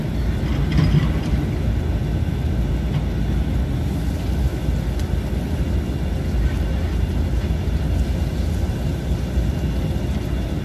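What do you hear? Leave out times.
Steady low rumble of wind buffeting the microphone.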